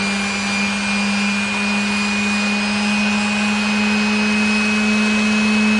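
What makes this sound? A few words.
electric sander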